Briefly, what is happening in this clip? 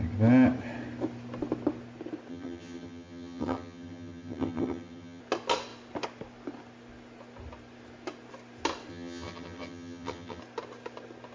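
Scattered light clicks and taps of a marker, ruler and plexiglass sheet being handled on a wooden workbench, over a steady low electrical hum.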